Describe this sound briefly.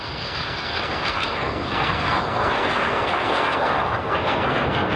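Lockheed T-33's Allison J33 centrifugal-flow turbojet heard as the jet flies by low.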